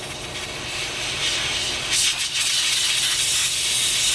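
Long, loud hiss of a pressurised spray aimed at the display's circuit board, growing louder about one and a half seconds in and cutting off sharply near the end.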